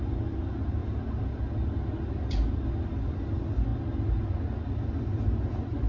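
Diesel railcar running, heard inside at the gangway between cars: a loud, steady low rumble of engine and running gear with a faint steady hum, and one sharp click about two seconds in.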